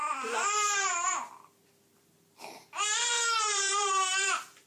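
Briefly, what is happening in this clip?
Baby of about five months crying in long, high-pitched wails.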